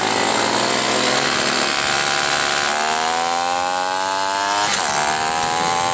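Mini bike's small engine running under way. Its pitch climbs as the bike speeds up from about two and a half seconds in, drops briefly about four and a half seconds in, then climbs again.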